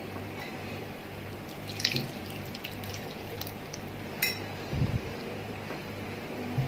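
Lemon juice poured from a hand citrus juicer into a glass bowl, faint dripping with a few light taps, over a low background hum.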